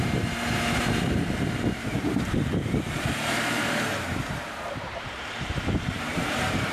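Land Rover Discovery 3's engine running and rising and falling in pitch as the 4x4 labours through deep, boggy mud, close to getting stuck.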